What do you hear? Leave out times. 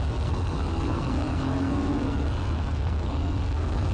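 Yamaha MT-07 motorcycle's parallel-twin engine running at road speed under a heavy, steady rush of wind noise on the microphone.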